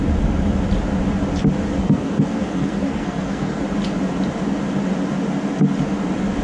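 A steady low hum from an appliance in a kitchen, with a few scattered soft clicks, most of them one to two seconds in and one more about five and a half seconds in.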